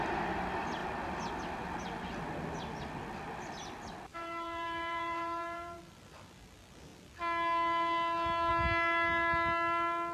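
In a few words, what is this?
train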